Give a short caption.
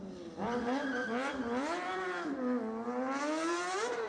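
Sport motorcycle engine revving hard and held at high revs while the bike is ridden on its back wheel.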